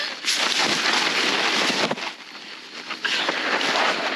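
Nylon tent fabric, mesh door and plastic tarp floor rustling and crinkling right against the microphone as a hand handles the mesh door and its zipper tape; a loud, uneven rustle with a brief lull partway through.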